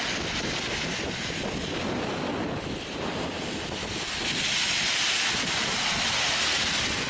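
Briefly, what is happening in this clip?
Wind buffeting the microphone.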